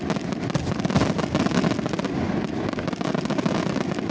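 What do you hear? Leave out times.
Aerial fireworks display: a dense, continuous barrage of shell bursts, rapid bangs and crackling with no pauses.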